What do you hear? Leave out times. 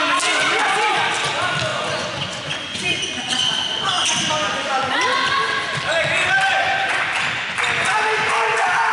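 Several basketballs being dribbled on a sports-hall floor, an irregular patter of bounces, under a steady din of young people's shouts and chatter that echoes in the large hall.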